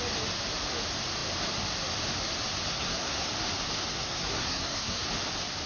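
Waterfall pouring over rocks into a pool: a steady, continuous rush of water.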